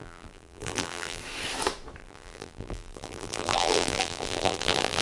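Clear plastic shrink-wrap being slit with scissors and peeled off a cardboard box, crinkling and tearing in two spells: about half a second in, and again from about three seconds in.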